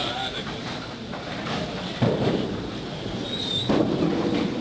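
Candlepin bowling alley sound: balls rolling down wooden lanes and pins clattering. There is a heavy crash about two seconds in, and the loudest sharp knock comes about four seconds in, as a ball is delivered onto the lane.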